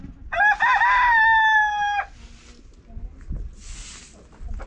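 A rooster crows once, a long cock-a-doodle-doo starting about half a second in. It is followed by a few brushy swishes of a straw broom sweeping a dirt yard.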